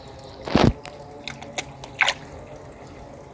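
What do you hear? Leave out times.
Fish taking floating bread at the water surface.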